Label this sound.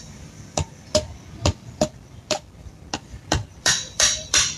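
knife on bamboo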